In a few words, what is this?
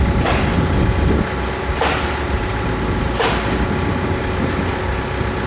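tractor engine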